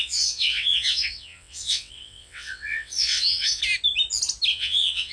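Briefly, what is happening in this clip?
Oriental magpie-robin singing: long bouts of rapid, varied whistled notes and phrases, broken by a few short pauses.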